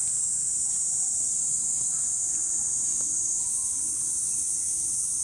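Steady, high-pitched chorus of insects, with a slight shift in pitch about three and a half seconds in.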